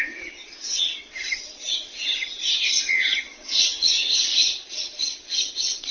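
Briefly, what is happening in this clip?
Small birds chirping and twittering faintly, a dense run of short, high calls with a few that sweep downward.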